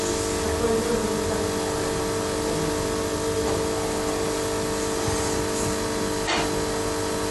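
Steady electrical hum of running aquarium equipment, with one sharp click about six and a half seconds in.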